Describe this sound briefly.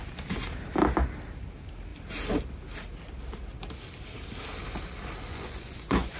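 Plastic packaging crinkling, rustling and tearing as a new RC truck is unpacked from its box.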